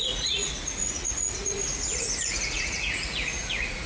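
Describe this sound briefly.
Several woodland birds singing and calling at once in a spring dawn-chorus-like mix of short chirps, trills and whistles.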